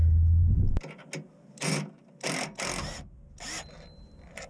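A low rumble for the first second. Then a cordless impact wrench on the rear differential's bolts runs in four short bursts about half a second apart.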